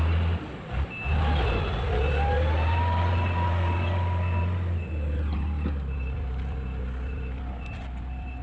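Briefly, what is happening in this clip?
Mitsubishi motor grader's diesel engine running under load as it works loose earth.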